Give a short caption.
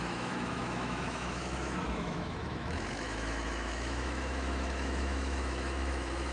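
Diesel engine of a front-end wheel loader running, its engine note shifting up and down several times as the revs change.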